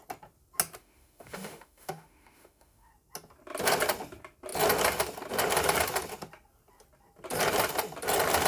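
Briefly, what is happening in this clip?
Electric home sewing machine stitching in separate runs with pauses between them.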